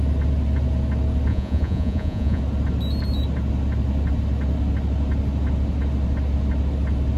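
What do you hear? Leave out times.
Semi truck's engine and road noise heard inside the cab while driving on a snowy road: a steady low drone.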